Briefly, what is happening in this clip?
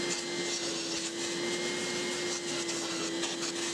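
Carpet extractor running with steady suction as its clear hand wand is drawn over automotive floor carpet, pulling up shampoo water. It is a continuous hum of nearly constant pitch over a hissing rush of air.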